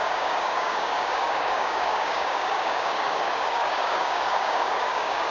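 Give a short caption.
A large congregation all praying aloud at once, their overlapping voices merging into a steady, loud roar.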